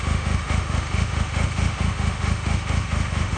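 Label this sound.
motorcycle engine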